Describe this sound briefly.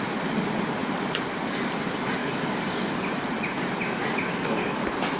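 Steady, high-pitched drone of an insect chorus, unbroken throughout.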